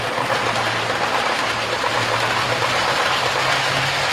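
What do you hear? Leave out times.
Model railway trains running on the layout: a steady whirr and rumble of motors and wheels on the track, with small clicks of wheels over rail joints.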